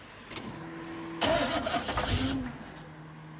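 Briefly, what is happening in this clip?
Carburetted V8 engine revved several times, its pitch falling back after each rev.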